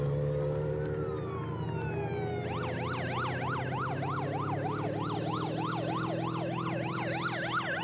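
Siren of a race escort vehicle, first a slow rising-and-falling wail, then switching a little under three seconds in to a fast yelp of about three rises a second, over the steady running of a vehicle engine.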